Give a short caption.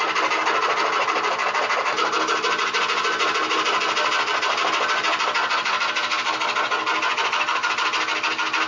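DeWalt scroll saw running at a slow speed setting, its thin puzzle blade reciprocating rapidly and cutting steadily through a stack of wood veneer.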